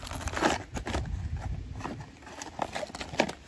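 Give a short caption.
Stiff plastic blister packaging being handled and pried open by hand, crinkling and crackling with many sharp clicks.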